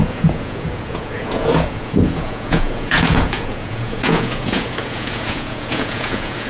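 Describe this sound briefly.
A cardboard trading-card box being handled and opened: scattered taps, scrapes and knocks of the box and its lid under the fingers.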